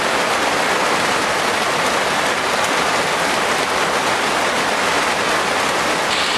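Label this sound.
rain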